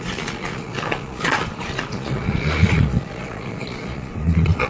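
A dog crunching dry kibble from a metal dish, with quiet, irregular crunches of chewing.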